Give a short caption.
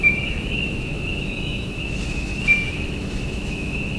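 A steady evening chorus of crickets chirping, many high, short chirps overlapping without a break, over a low background rumble.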